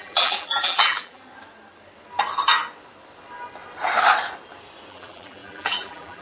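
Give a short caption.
Irregular clinks and clacks of ice cubes being pushed out of a silicone ice cube tray and dropping onto a ceramic plate.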